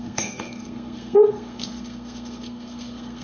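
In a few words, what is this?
cat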